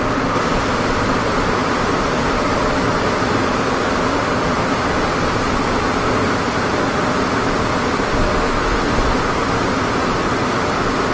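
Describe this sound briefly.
Steady rushing noise from a car's wheels and a rolling-road dyno's rollers coasting down after a full-throttle power run, clutch engaged.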